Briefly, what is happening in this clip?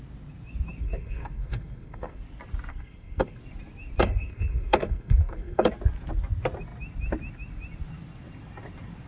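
Scattered light metallic clicks and taps of bolts, a washer and a bracket being fitted by hand on a solar street light's mount.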